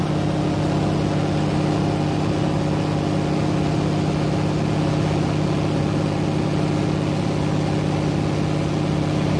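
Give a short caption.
Small plane's engine and propeller droning steadily, heard from inside the cabin, with a hum held at one pitch under a loud rushing hiss.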